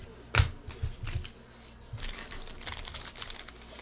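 Typing on a computer keyboard: a sharp knock about half a second in, then a run of light, quick key clicks.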